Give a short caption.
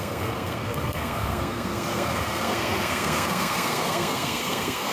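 City street traffic: a steady noise of cars driving by, swelling and easing gently.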